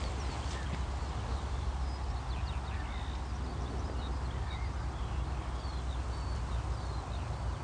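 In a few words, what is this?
songbird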